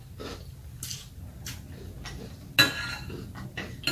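Metal spoon clicking and clinking against a glass bowl of cereal: a few light clicks, with one louder, briefly ringing clink about three seconds in.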